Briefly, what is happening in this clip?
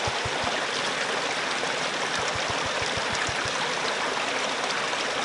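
Small creek flowing with a faint, steady rush of water, and a few sharp clicks of gravel in a plastic gold pan being washed in the stream.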